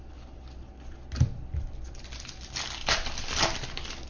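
Trading-card pack wrappers and cards being handled: crinkling and rustling, with a light knock about a second in and a louder burst of rustling about two and a half seconds in.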